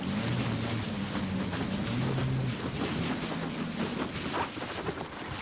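Wind buffeting an action camera's microphone and water rushing and splashing past a motor-driven SUP board riding at speed. The noise eases slightly near the end as the board slows.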